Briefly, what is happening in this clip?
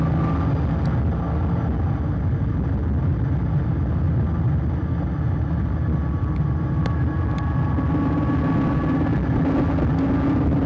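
A car's engine with heavy road and wind noise, picked up by a bumper-mounted camera at speed.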